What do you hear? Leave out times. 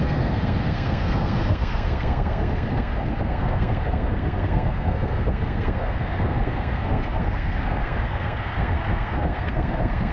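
Steady rush of wind over the microphone of a racing cyclist's camera at speed, with constant low rumble and no breaks.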